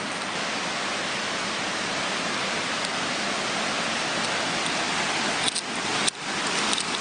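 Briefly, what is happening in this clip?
Creek water rushing over sandstone ledges and small cascades, a steady loud rush.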